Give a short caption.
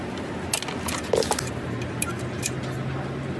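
Small metal parts and a wrench clinking and tapping as a circular saw's steel base plate is unbolted by hand.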